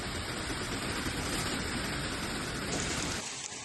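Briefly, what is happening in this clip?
Heavy rain and floodwater rushing down a street.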